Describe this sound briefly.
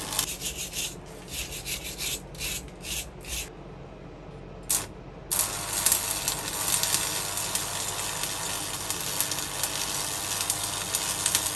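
Stick welder's electrode arc crackling and hissing steadily, stopping briefly a few times between runs, over a low steady hum.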